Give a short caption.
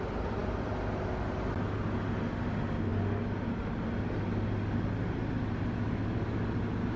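Heavy diesel engine running steadily, a continuous low drone that holds an even level throughout.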